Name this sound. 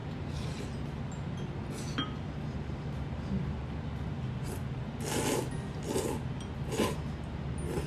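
noodle slurping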